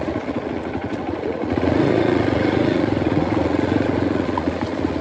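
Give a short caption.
Hero Xpulse 200 4V motorcycle's single-cylinder engine running at low speed in a low gear.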